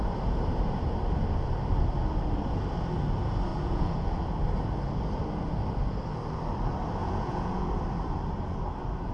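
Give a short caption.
Steady road noise of riding through city traffic.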